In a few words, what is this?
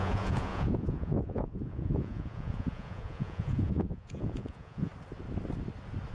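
shop vacuum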